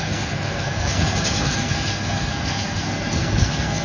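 Farmtrac 60 tractor's diesel engine idling steadily with an even low chug.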